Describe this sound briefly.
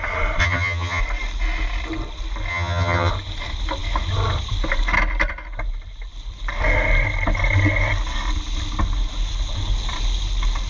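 Water rushing and splashing along a Hobie 16 catamaran's hulls as it sails, with steady wind rumbling on the microphone.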